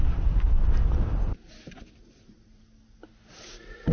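Wind noise buffeting the microphone, a low rumble-like hiss, which cuts off abruptly about one and a half seconds in, leaving near silence.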